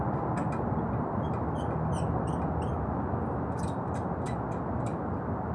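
Scattered light metallic clicks and taps, about a dozen between a second and four and a half seconds in, from hands working in the fan housing of an LG air-conditioner outdoor unit. Under them runs a steady rushing noise.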